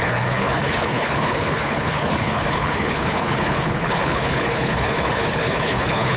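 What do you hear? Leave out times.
Class 03 diesel shunter's engine running.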